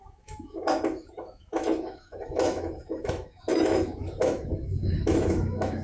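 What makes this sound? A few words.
metal clinks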